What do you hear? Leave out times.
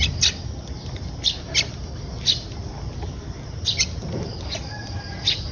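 Sparrows chirping at a feeder: many short, high chirps at irregular intervals, over a faint, steady, low background rumble.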